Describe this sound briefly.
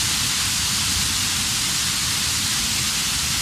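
Water from a small waterfall rushing and splashing over rocks: a steady, loud hiss.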